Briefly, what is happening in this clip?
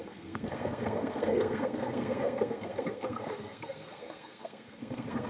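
Scuba diver breathing through a regulator, heard underwater.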